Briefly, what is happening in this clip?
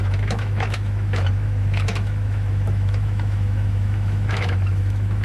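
Excavator engine running with a steady low drone, with scattered knocks and clatters throughout.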